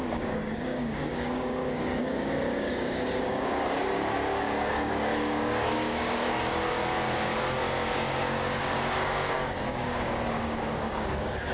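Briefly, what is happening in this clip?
Short-track race truck's engine heard from inside the cab at full racing load.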